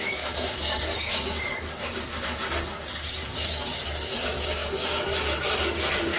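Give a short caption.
A sharpening stone on the guide rod of a clamp-type guided knife sharpener rubs along the steel blade edge in quick repeated rasping strokes.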